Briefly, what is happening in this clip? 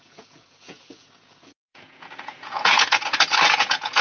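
Handheld plastic dry-fruit cutter chopping cashews and almonds.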